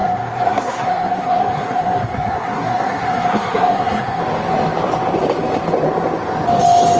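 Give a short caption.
Moka 14 diesel railcar approaching and rolling past, with a steady high-pitched whine over the rumble of the car.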